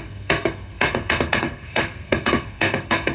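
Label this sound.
button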